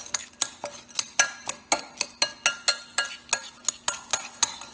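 A spoon stirring oiled, salted pumpkin seeds in a glass bowl: quick repeated clinks and scrapes of the spoon on the glass, about four a second.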